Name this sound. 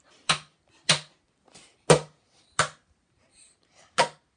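smack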